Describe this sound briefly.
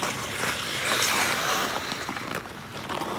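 Bandy players' skate blades scraping across ice, with sharp clacks of sticks hitting the ball and ice.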